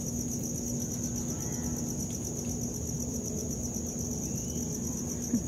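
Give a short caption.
Crickets trilling steadily in one high, continuous, finely pulsing note, over a faint low hum.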